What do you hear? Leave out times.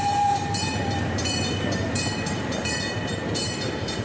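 Miniature train's whistle blowing the grade-crossing signal, long, long, short, long, over a Griswold mechanical crossing bell ringing in steady, rapid strokes. The train's low running rumble grows as it nears the crossing.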